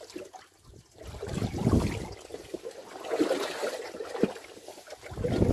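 Seawater sloshing and lapping against a small fishing boat's hull, coming in irregular surges with a few light knocks.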